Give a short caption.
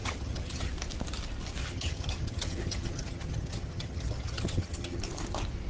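Dry bark pieces crackling and rustling in irregular snaps and ticks as cats step and paw through the pile.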